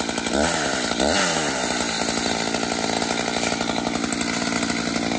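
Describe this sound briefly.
Gas chainsaw cutting into a tree trunk.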